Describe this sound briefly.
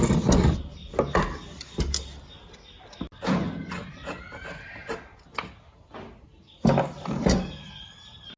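Knocks and clunks of a rusty metal lamp base and its glass globe being handled and set down during disassembly, about a dozen sharp strikes at irregular intervals.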